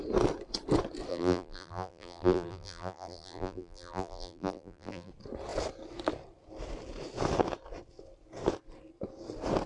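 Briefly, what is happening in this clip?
Close-miked biting and crunching of frozen ice chunks, with chewing: a dense run of crisp crunches one after another.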